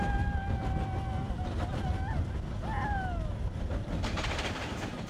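Roller coaster ride: a heavy rumble with wind on the microphone, over which a rider holds one long whoop about two seconds long, followed by shorter falling whoops.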